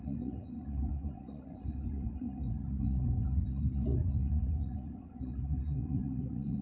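Low, steady rumble with metal tool handling as a flywheel puller is worked on a motorcycle's magneto flywheel; one sharp metallic clink about three and a half seconds in.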